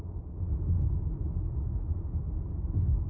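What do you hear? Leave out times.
Road and engine noise of a car driving at highway speed, heard inside the cabin: a steady low rumble.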